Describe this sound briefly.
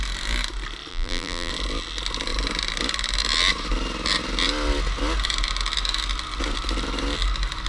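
Suzuki RM 250 two-stroke dirt bike engine revving hard and shifting through the gears at speed, its pitch repeatedly climbing and dropping. Heavy wind rumble on the microphone.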